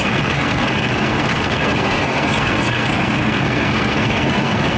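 Steady road and engine noise inside the cabin of a Pontiac Sunfire driving at speed, an even drone with no sudden events.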